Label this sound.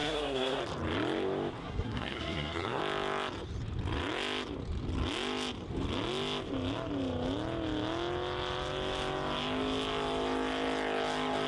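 race car engine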